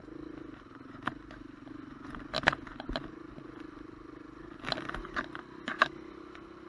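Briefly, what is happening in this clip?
Dirt bike engine running while riding a rough dirt trail, its note rising and falling a little with the throttle.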